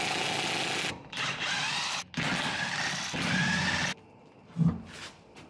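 Cordless DeWalt impact wrench hammering lug nuts off a car wheel in three loud bursts of a second or more each, with short pauses between. The wrench stops about four seconds in, and a dull thump follows about a second later.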